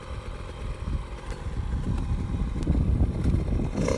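Motorcycle engine running, growing louder over the second half.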